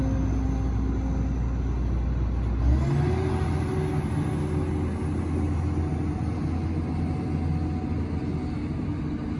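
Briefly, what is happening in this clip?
A John Deere combine and a large John Deere four-wheel-drive tractor pulling a grain cart driving past, their diesel engines running steadily.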